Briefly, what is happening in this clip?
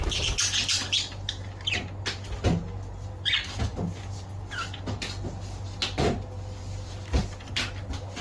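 Pet budgerigars giving scattered short chirps and squawks while climbing on a hanging toy.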